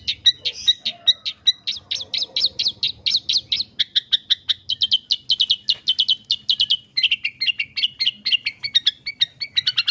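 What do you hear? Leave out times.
Long-tailed shrike (cendet) singing.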